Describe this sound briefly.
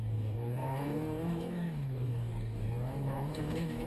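Race car engine heard from inside the cockpit, its note climbing and dropping several times as the driver accelerates and lifts on the loose dirt track.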